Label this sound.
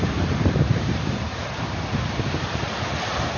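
wind and waves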